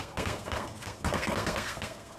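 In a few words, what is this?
punching bag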